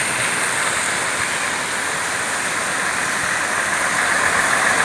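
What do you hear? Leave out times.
A steady rushing background with a heavy truck's engine drawing nearer.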